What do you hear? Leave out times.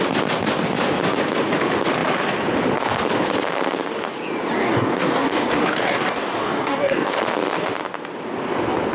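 Fireworks display: a dense, unbroken run of bangs and crackles from shells bursting overhead. There are two short lulls late on.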